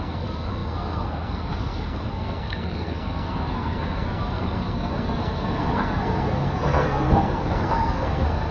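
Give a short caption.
City street traffic heard from a moving bicycle: a steady background of road noise.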